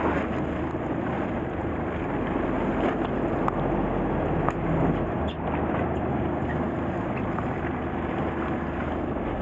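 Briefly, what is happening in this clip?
A fishing boat's engine running steadily with a low, even hum.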